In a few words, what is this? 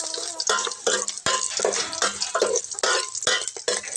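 frying meat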